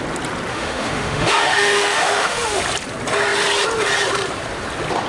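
Shallow river rapids rushing, with the Streamline RC Thrasher jet boat's electric motor whining at a steady pitch in two spells from about one and a half seconds in, cutting out briefly between them as the throttle is feathered.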